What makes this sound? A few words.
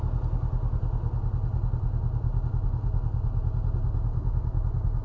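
motorcycle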